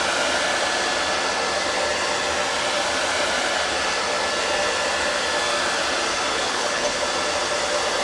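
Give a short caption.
Steady rush of water from a sink faucet, rinsing chalk paste out of a mesh screen-printing transfer.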